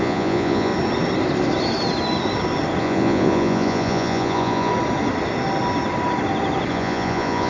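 Crickets chirring in overlapping high, pulsing trills over a steady outdoor hiss. A short falling high note sounds about one and a half seconds in.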